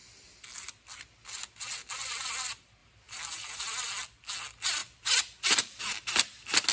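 DeWalt 20V Max XR brushless cordless drill running in short trigger bursts: a few longer runs in the first half, then a quick string of brief blips near the end, turning a pipe plug in the radiator's spare outlet.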